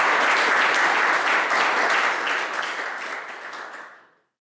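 Audience applauding, a dense patter of many hands clapping that grows fainter and stops about four seconds in.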